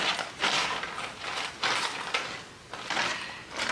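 Plastic wrapping and a clear plastic case being handled: a string of short rustles and crinkles, with a few light knocks as items are picked up and moved.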